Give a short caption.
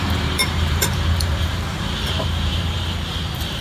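Chopsticks and metal spoons clinking against ceramic noodle bowls while eating.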